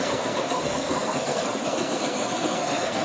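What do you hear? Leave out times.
Hind 999 combine harvester running while harvesting rice: a loud, steady din of its engine and threshing machinery that holds the same level throughout.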